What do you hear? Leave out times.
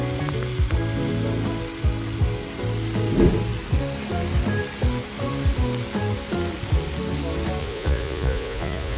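Steak, shrimp and vegetables sizzling in teriyaki sauce on a hot Blackstone flat-top griddle, with the clack and scrape of a metal spatula on the steel at irregular intervals.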